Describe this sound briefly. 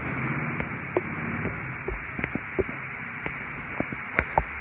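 Handling noise from a phone held in the hand: irregular clicks and knocks of fingers against the phone over a steady hiss.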